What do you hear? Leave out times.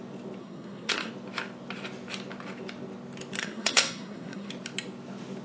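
Scattered light clicks and knocks of an APS ASR 112 airsoft rifle's parts being handled and turned as a front piece is screwed onto the upper receiver.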